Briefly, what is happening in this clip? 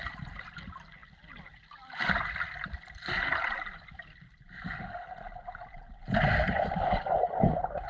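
Creek water heard underwater through a submerged GoPro's waterproof housing.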